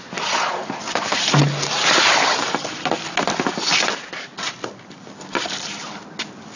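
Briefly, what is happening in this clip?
Hockey sticks (Bauer TotalOne NXG and Vapor APX composite sticks) shooting pucks off a plastic shooting pad: a string of sharp cracks and slaps at irregular intervals, with pucks clattering and scraping in between.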